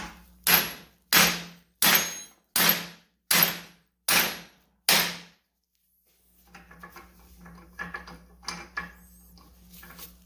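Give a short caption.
A hammer striking a socket set against the bearing race of a Mercedes E430 (W210) front wheel hub held in a vise, driving the old race out.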